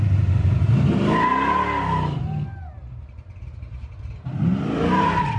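Sports car engine revving hard through a valved aftermarket exhaust, its pitch sweeping up and down, dropping away about halfway and coming back loud near the end.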